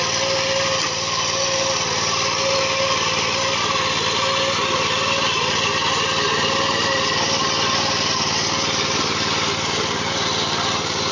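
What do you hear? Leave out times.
MTD 750 power weeder's small single-cylinder petrol engine running steadily at an even speed while its rotary tines till the soil.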